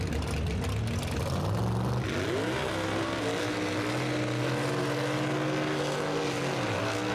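Engine of a first-generation Chevrolet Camaro drag car running at a low, even pitch, then revved up about two seconds in and held at high revs for a burnout. Its rear tyres are spinning and smoking, with a dense tyre-spin noise under the engine.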